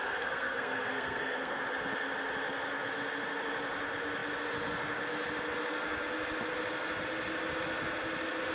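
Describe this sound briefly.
Gauge 1 model Class 66 diesel locomotive under radio control, its sound system giving a steady diesel engine drone as it pushes a snow plough through drifts.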